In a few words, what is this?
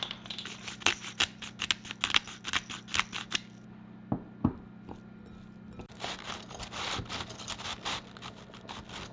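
cabbage shredding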